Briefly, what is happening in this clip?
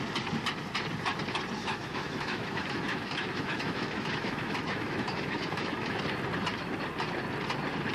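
A long train of coal wagons rolling past behind a steam locomotive, the wheels clattering over the rail joints in a steady, rapid clicking.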